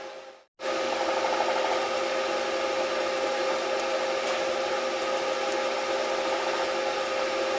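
Steady hissing kitchen noise with a constant hum while a roti cooks on a hot iron tawa. It fades and cuts out for a moment just under a second in, then carries on unchanged.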